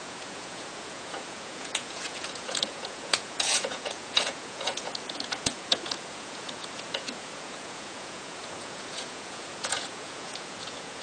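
Chainsaw chain drawn by hand around the nose of a guide bar, its links and cutters clicking and ticking irregularly over the nose sprocket, whose teeth don't match the chain. The clicks come in a busy cluster over the middle few seconds, with a few more later, over a faint steady hiss.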